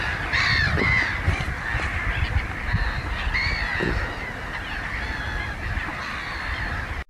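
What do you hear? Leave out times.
Many waterbirds calling at once.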